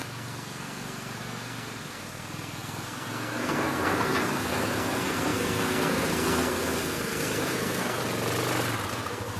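Utility ATV engine running, the note rising and getting louder about three and a half seconds in as the quad pulls up a steep ramp under load.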